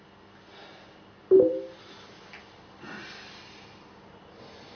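A man breathing during a set of pistol squats: a few soft breaths out, and one short, loud pitched sound from his throat about one and a half seconds in.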